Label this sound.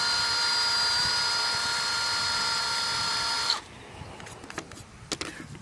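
cordless drill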